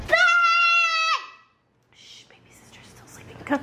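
A young boy's long high-pitched squeal, held steady for about a second and dropping in pitch as it ends, just after a low thump.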